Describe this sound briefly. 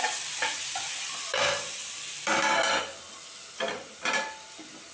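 Bitter gourd vegetable frying in a pan, sizzling steadily while a spatula scrapes and stirs it in a few loud strokes.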